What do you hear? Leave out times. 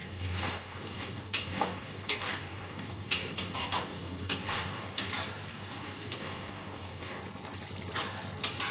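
Metal spatula scraping and knocking against a steel kadai as sliced okra and onions are stirred, irregularly, over a steady sizzle of frying.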